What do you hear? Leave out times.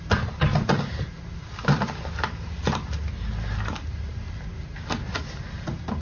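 Irregular knocks, clatters and rustling of someone hurriedly rummaging among wooden card-catalogue drawers, cupboards and papers, over a low steady hum.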